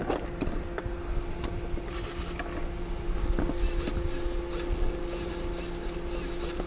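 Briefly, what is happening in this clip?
Servos on a radio-controlled Forza helicopter being moved and loaded by hand: brief servo-motor whines and many small clicks and rattles from the linkages, over a steady servo hum. The servos sound healthy, with no stripped or chipped gears.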